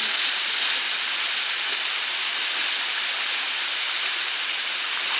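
Mountain river rushing over rocks and small waterfalls: a steady, even hiss of running water.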